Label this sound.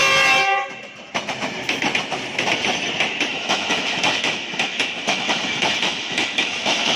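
train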